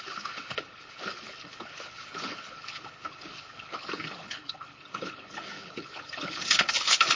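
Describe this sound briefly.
Water splashing and dripping in an inflatable boat, with scattered small knocks.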